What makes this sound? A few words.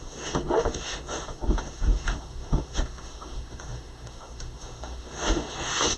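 deco mesh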